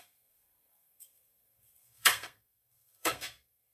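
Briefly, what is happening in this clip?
Kitchen knife cutting through strawberries and knocking on a plastic chopping board.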